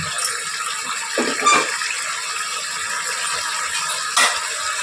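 Cooking pot on the stove giving a faint steady hiss, with a soft knock about one and a half seconds in and a single sharp metal clink near the end.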